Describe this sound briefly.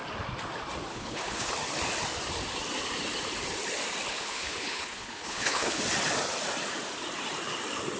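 Small sea waves breaking and washing up the sand, with the hiss surging and fading again and again. Wind buffets the microphone with a low gusty rumble.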